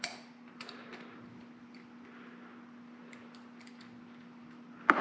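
Scattered sharp clicks from a ratchet with a long extension working a fitting on an M35A2 brake air pack, over a faint steady hum, then one loud, ringing metal clank about five seconds in.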